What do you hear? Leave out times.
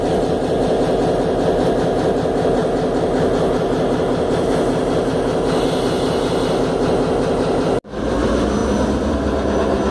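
Diesel-electric locomotive engine running close by, a steady heavy diesel rumble.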